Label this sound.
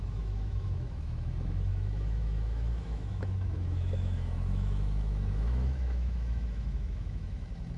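car engine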